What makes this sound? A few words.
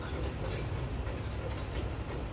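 construction machinery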